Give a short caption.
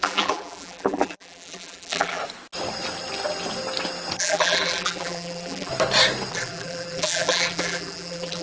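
A run of short kitchen sounds: a steel ladle stirring and scraping thick kadhi in a stainless-steel kadai, with sharp clicks and knocks of kitchenware in between.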